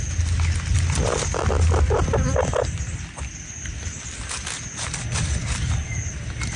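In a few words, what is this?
footsteps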